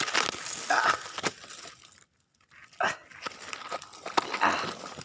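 Dry grass, twigs and branches rustling and crackling as a person pushes through brush, with a few heavy breaths. There is a short pause just past two seconds in.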